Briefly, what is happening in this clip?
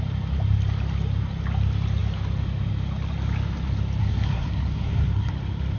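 A sailing yacht's auxiliary engine runs with a steady low drone as the boat motors along with its sails not yet raised.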